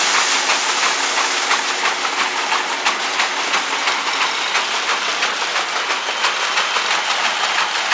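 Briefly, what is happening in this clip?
Old belt-driven threshing machine running under load, its drum rattling and clattering steadily as it threshes straw fed in by hand.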